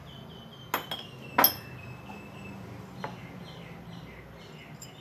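A kitchen utensil clinking against a glass mixing bowl while spice powder is added: a few sharp clinks, the loudest about one and a half seconds in, then single fainter ones later.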